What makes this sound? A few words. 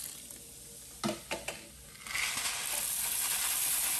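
pouring candy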